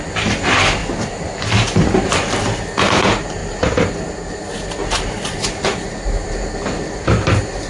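Kitchen knife slicing a peeled plantain held in the hand, the pieces dropping into a plastic bowl: a string of irregular taps and clicks.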